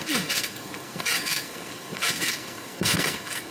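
Trampoline springs and mat creaking and swishing with each bounce, about once a second, with a heavier thump about three seconds in.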